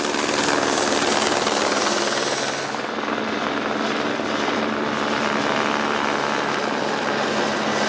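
Eurocopter AS555 Fennec helicopter flying, a steady rotor and turbine sound. A thin high whine on top cuts off about two and a half seconds in.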